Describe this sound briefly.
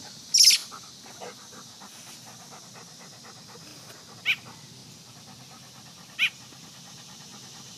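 Airedale Terrier panting softly.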